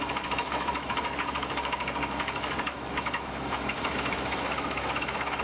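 Beretta T44 borehole drilling rig running steadily under load while drilling, its engine with a rapid, even clatter over it.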